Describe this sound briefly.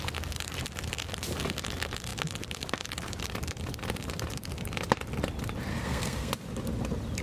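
Wood fire of a Swedish torch log crackling and popping steadily under a hot stone, with an egg frying on the stone; a few sharper pops stand out.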